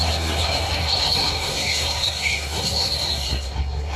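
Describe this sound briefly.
Crawler bulldozer working rock fill: its engine runs with a steady low hum while its steel tracks squeal and clank.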